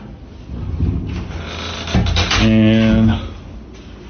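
A man's short wordless hum of under a second, about three seconds in, after some faint rustling and a couple of clicks.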